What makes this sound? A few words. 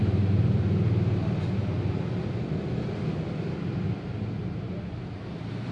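machine drone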